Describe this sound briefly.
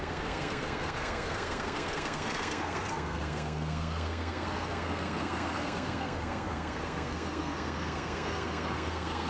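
Farm tractors, among them a New Holland T7.200, driving past one after another, their diesel engines running with a steady low drone that swells as each one comes close and fades as it moves off.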